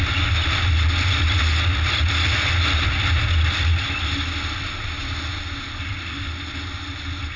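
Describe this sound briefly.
Mountain bike riding down a rough gravel track: a steady low rumble of wind buffeting the camera's microphone over the hiss and rattle of tyres on loose stones.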